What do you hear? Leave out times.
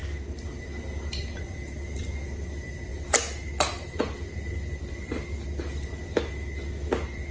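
Close-miked chewing of firm, unripe Indian mango, with irregular sharp crunches and wet mouth sounds, over a steady low hum.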